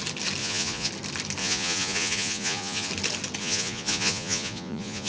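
Plastic packaging of an IV infusion set crinkling as it is handled and opened, with a few sharper crackles near the end.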